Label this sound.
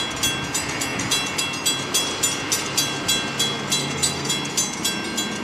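crossing bell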